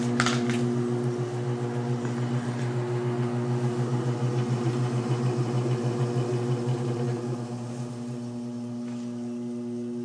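Motor of a potter's wheel driven by a treadmill motor and controller, running with a steady hum and a slight rhythmic pulsing, after a couple of short clicks at the start. About three-quarters of the way through the hum drops to a quieter, steadier level.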